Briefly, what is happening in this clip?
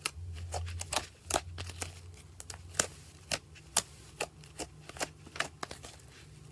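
White fluffy slime being squeezed and stretched by hand, giving an irregular run of sharp clicks and pops as air pockets trapped in it burst.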